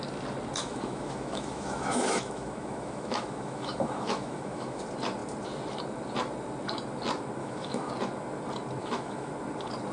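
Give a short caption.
A person eating ramen noodles.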